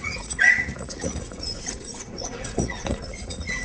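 Beagle whining excitedly in short high notes as it greets its returning owners, with scuffling and thumps from its movement.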